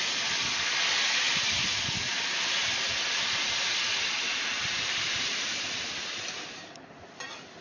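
Hot ghee with fried onions poured into a pot of haleem as a tempering (baghar), sizzling loudly in a steady hiss that fades out about seven seconds in.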